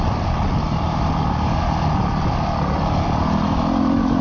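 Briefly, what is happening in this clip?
Dirt bike engine running while riding, its pitch rising and falling with the throttle under a dense rushing noise.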